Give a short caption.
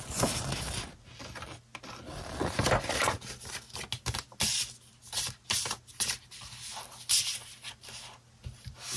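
Paper, card and a shrink-wrapped album being handled and slid about on a table.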